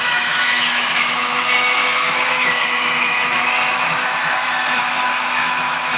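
Electric countertop blender running steadily, churning chopped green vegetable pieces in water, with a constant motor hum.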